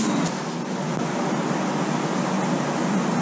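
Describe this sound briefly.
Steady low hum of a small workshop with faint handling sounds as thickened epoxy putty is squeezed from a plastic bag into the hull seams.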